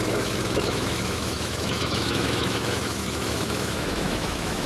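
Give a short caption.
Petrol engine of a Texas Pro Trim 600 wheeled string trimmer running steadily as its nylon cutting line tears through tall, dense weeds and grass.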